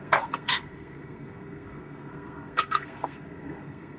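Metal spatula scraping and clanking against a wok as chicken pieces are turned, in short clusters of sharp clicks about half a second in, around three seconds in and near the end, over a steady low hum.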